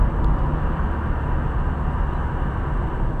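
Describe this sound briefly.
Car cabin noise from engine and tyres.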